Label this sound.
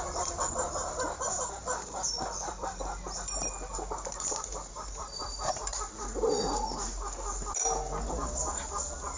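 rooster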